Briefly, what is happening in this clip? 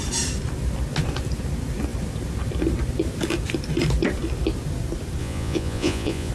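Close-up biting and chewing of a frosted cupcake topped with cereal, with short crunches.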